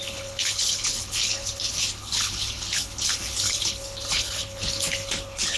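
Water from a garden hose spraying and splashing onto a bicycle's frame and wheels, hissing and splattering unevenly as the stream is moved over the bike.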